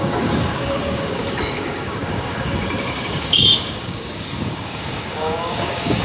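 Steady street traffic and road noise heard while moving along a street, with one short, loud, sharp sound about halfway through.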